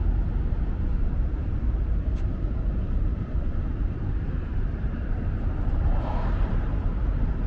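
Steady road-traffic noise from cars on a city street, with a short tick about two seconds in and a vehicle passing more loudly near the end.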